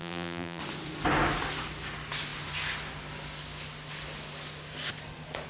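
A single dull thump about half a second in, then a light click near the end, over a steady low hum: the barber's hands striking and working the shoulders during a barbershop massage.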